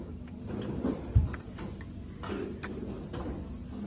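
Light clicks and taps of kitchen utensils, irregular at about two to three a second, with one dull thump about one and a half seconds in.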